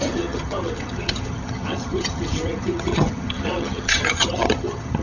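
Hard-plastic card holders being handled: scattered light plastic clicks and taps, with one sharp knock a little past the middle and a quick cluster of clicks soon after.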